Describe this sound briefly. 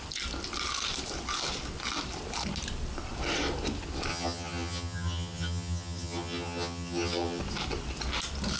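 Close-up eating sounds of crispy fried chicken and chicken biryani rice eaten by hand: bites, crunching of the fried coating and wet chewing, in irregular crackles.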